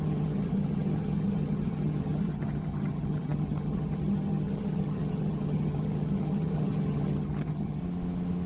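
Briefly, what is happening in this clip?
Gyroplane's engine and propeller running steadily in cruise, with a constant low drone.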